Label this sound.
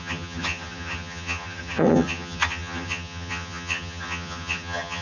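clock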